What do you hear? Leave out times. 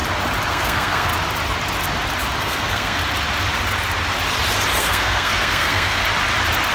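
Road traffic passing.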